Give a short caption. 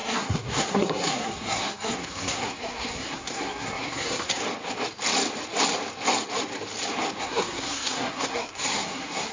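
Dry firewood branches clicking, cracking and scraping against one another in an irregular patter.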